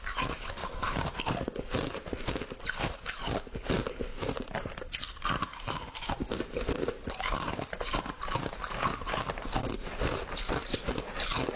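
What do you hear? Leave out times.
A person biting and chewing crunchy white ice close to the microphone: a loud, continuous stream of crisp crunches and crackles.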